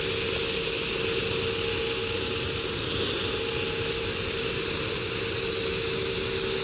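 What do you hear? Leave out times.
Gravity-feed spray gun hissing steadily as it sprays clear coat in long continuous passes, with a faint steady hum underneath.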